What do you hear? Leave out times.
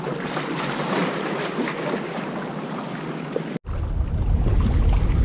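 Wind buffeting the microphone over small sea waves washing and splashing among shoreline rocks.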